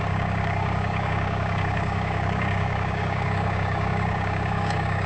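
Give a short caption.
Massey Ferguson GC1710 sub-compact tractor's three-cylinder diesel engine running steadily at an even pitch and level.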